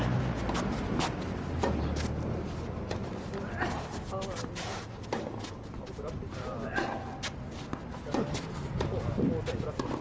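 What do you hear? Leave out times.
Tennis ball struck back and forth with rackets in a rally, sharp hits at irregular intervals, with shoes scuffing on the court and voices in the background.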